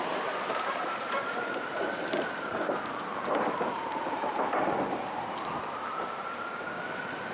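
Fire truck siren in a slow wail, rising, falling, then rising again, over steady city traffic noise. Two short, sharp loud sounds come about three and a half and five seconds in.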